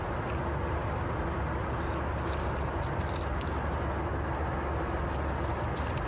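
Steady cabin noise of a Boeing 737-800 in flight: the even rush of engines and airflow, with a faint steady hum. A plastic-wrapped cutlery packet crinkles lightly a few times as it is handled.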